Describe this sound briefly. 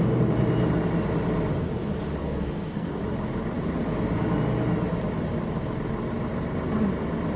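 Engine and road noise of a motor vehicle heard from inside while riding: a steady low hum whose note shifts a few times as it speeds up and slows.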